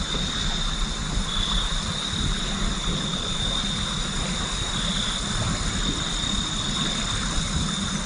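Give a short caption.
Crickets and other insects trilling steadily and faintly.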